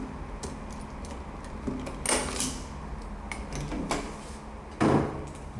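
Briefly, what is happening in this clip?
Indoor doors and their handles being handled.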